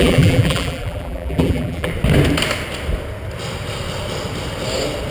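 Thuds and scuffing footsteps on a concrete floor strewn with rubble: a cluster of heavy knocks in the first three seconds, then quieter.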